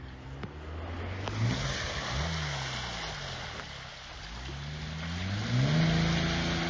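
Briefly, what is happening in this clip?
Jeep's engine revving hard in a deep mud hole.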